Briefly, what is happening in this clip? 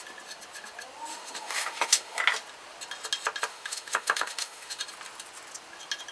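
Soft, scattered scraping and small clicks of white grain filler being spread and worked into a Telecaster body with fingers and a plastic spreader.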